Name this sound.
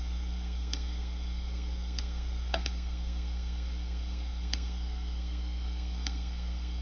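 computer mouse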